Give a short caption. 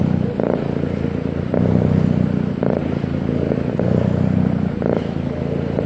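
Domestic cat purring steadily.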